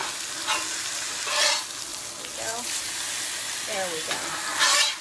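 Sea bass fillets sizzling in hot oil in a cast-iron skillet as they are turned over. The sizzle flares up twice, about one and a half seconds in and near the end.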